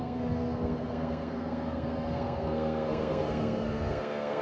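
Two-stroke outboard motor on a duck boat running at high, steady revs: one steady engine note with a slight rise in pitch near the end.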